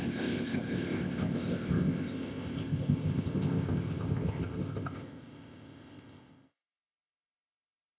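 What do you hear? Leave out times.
Vintage Wagons-Lits carriages of the Venice Simplon-Orient-Express rolling past at speed.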